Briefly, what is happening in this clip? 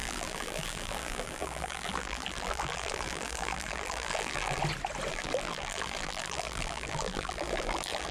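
Small sea waves lapping and washing against shoreline rocks, with a few light clicks.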